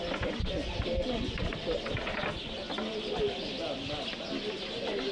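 Outdoor background of faint, distant voices with birds calling. A few soft knocks come through, the loudest about half a second in.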